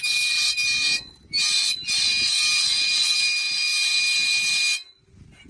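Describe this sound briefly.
Flagpole pulley squealing as its halyard is hauled to lower the flag: a high, steady squeal in several pulls.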